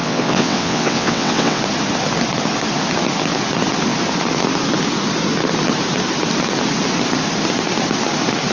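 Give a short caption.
Flood-swollen, muddy river rushing: a steady wash of water noise peppered with many small sharp splashes.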